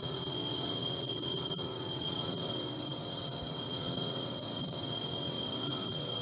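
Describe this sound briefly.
Bench grinder spinning a wire brush wheel with a brass candlestick piece pressed against it: a steady scraping hiss over a high-pitched whine.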